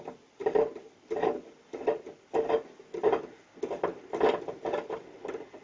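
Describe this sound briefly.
Hand screwdriver turning the fixing screws of a TV on a metal wall bracket: a run of quick, irregular clicks and scrapes.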